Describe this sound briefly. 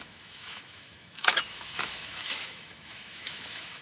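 Turnip tops being cut off with a knife.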